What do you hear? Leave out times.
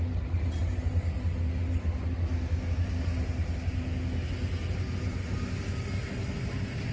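The trailing diesel-electric locomotives of a long freight train, from a Union Pacific SD70ACe back to a BC Rail Dash-8, passing close by with a steady low engine drone mixed with wheel and rail noise.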